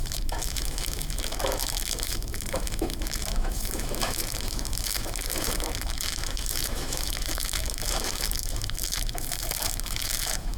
Sound effects > Other
Wrapping something in a plastic bag/ziplock